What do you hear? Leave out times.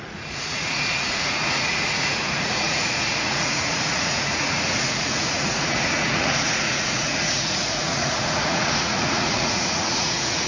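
Antonov An-124's four D-18T turbofans running at high power: a loud jet roar with a steady whine.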